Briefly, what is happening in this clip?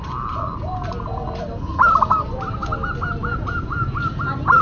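Zebra dove (perkutut) cooing.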